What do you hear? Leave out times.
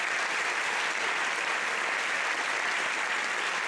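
Large audience applauding steadily.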